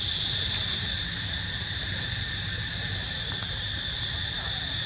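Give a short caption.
A steady, high-pitched insect chorus that holds at one level without a break, over a low rumble.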